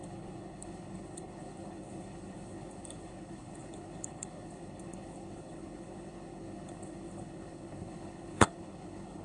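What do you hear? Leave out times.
Small plastic building bricks handled in the fingers: scattered light clicks and scratches of plastic parts over a steady low hum.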